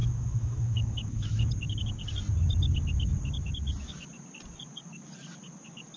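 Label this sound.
cordless drill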